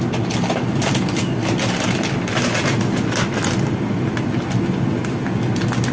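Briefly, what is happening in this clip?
A plastic food packet crinkling and rustling as it is handled and opened, with scattered sharp crackles, over a steady low hum.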